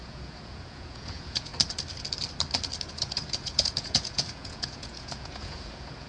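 Typing on a computer keyboard: a quick, uneven run of key clicks lasting about four seconds, starting about one and a half seconds in.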